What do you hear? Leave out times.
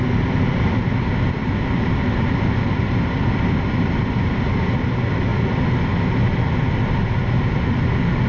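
Steady rush of airflow in the cockpit of a PW-6U glider on aerotow, a loud even noise with a low drone underneath that does not change.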